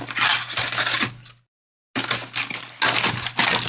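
Cardboard trading-card mega box being torn open and its foil card packs handled, tearing and crinkling. It comes in two bouts, the first with a sharp rip at the start and lasting about a second and a half, the second starting about two seconds in.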